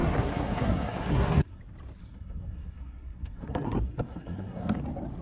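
Motorized fishing kayak underway: wind and water rushing past with a thin steady whine, cut off abruptly about one and a half seconds in. After that, quieter water and wind with a few light knocks and clicks around the kayak.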